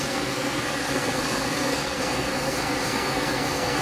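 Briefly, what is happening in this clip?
Steady rush of airflow with a low drone inside a glider's cockpit in flight.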